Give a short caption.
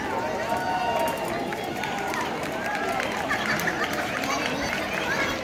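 Indistinct chatter of several people talking at once in an outdoor crowd, with no clear words.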